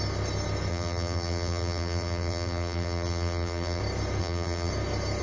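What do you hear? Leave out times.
Hydraulic high-frequency vibratory pile driver running steadily at full speed, vibrating steel sheet piles into the ground: a strong steady low hum overlaid with several constant high whining tones.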